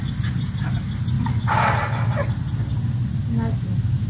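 Insects chirring steadily, with one short, breathy noisy burst about two seconds in that is the loudest sound.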